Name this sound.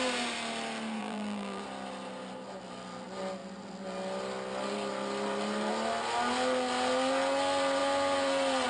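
race car engine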